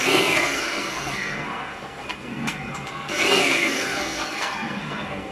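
Pressure washer spraying water onto the air conditioner's panels, swelling twice, about three seconds apart, with a sweeping hiss that falls in pitch as the spray moves across the surface.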